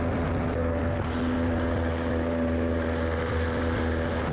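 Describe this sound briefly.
Ultralight aircraft's propeller engine running steadily in flight, heard from the open cockpit with wind rushing over the microphone.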